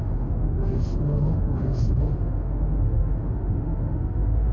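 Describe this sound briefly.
Steady low rumble of tyre and engine noise inside a car cabin, driving on a snow-covered highway.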